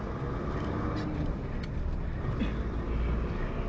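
Steady low rumble of a moving car's engine and tyres on the road, with no impact.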